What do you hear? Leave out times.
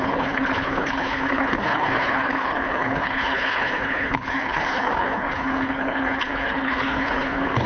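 Ice skate blades scraping and carving on a hockey rink, with a few sharp knocks scattered through, over a steady low hum.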